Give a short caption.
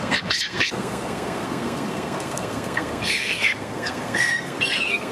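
Steady rush of water flowing in a steaming hot spring pool.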